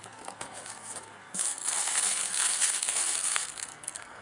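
Plastic packaging bag crinkling and rustling as it is handled, loudest for about two seconds from one and a half seconds in, with lighter rustles and crackles before.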